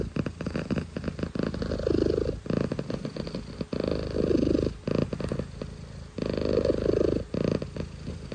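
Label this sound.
cat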